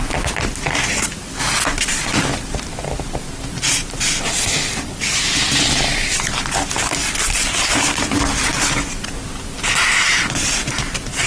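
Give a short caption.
Pages of a thick collaged paper journal being handled and turned: paper crinkling and rustling, with frequent small clicks and taps.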